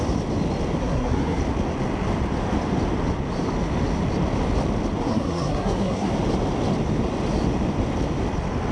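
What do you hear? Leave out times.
Steady rush of wind over the microphone on a moving moped, with the moped's engine running evenly underneath.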